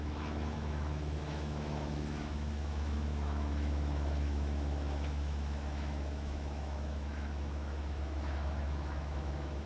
Soundscapes > Urban
Planes and helicopters above Philadelphia
This is a stereo recording taken from the back patio of my home in South Philadelphia on 9/4/25 a few hours before the first game of the Eagle's season vs. the Cowboys. Several planes and helicopters have been overhead all afternoon. Sounds like a warzone, or a party. You decide.
backyard, breeze, chaos, city, plane, war